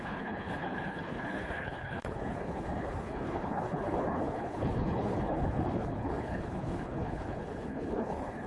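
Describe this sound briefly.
Mitsubishi F-2 fighter's F110 turbofan running on the ground with a steady high whine.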